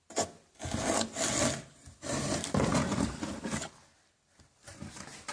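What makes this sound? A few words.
cardboard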